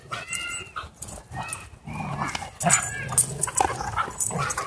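Excited dogs jumping and tussling for a ball, with short high-pitched whines about half a second in, and scuffling and knocks.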